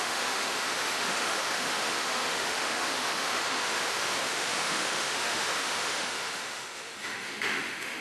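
A steady, loud hiss that starts abruptly and holds even for about seven seconds, then fades, with a few sharp clicks near the end.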